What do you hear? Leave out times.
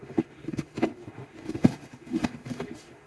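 Laptop battery pack's plastic case being pried open with a small screwdriver: irregular clicks and small snaps as the seam and clips give.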